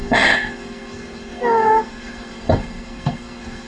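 A short, high-pitched cry with a slight downward slide about one and a half seconds in, after a brief noisy burst near the start; a single sharp smack follows about a second later.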